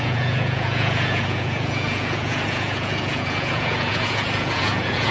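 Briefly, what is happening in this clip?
Machinery of a corn-snack extrusion and processing line running.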